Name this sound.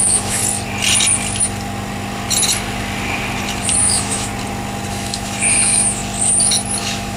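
soldering iron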